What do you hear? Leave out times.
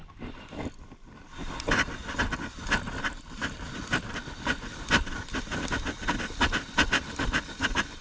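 Spinning reel being cranked on a slow retrieve.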